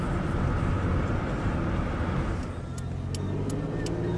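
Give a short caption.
Cabin sound of a 1990 Toyota Camry LE's V6 running under way, with engine hum and road noise.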